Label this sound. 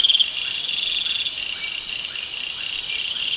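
cricket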